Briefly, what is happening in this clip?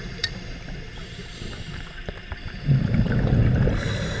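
Scuba diver breathing through a regulator underwater.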